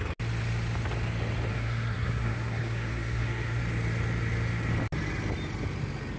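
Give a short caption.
Powertrac Euro 50 tractor's diesel engine running steadily as the tractor drives along.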